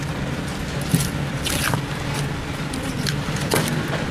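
Large knife cutting through blocks of ocean sunfish flesh and knocking on a wooden chopping block: a few sharp knocks spread through, the loudest a little before the end.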